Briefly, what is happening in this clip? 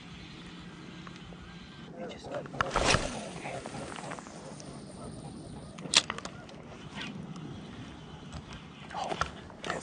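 Light spinning rod and reel being cast and worked.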